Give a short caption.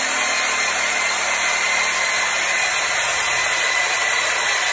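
Small handheld power tool running steadily with a high whine while cutting the arm off a clay sculpture at the shoulder.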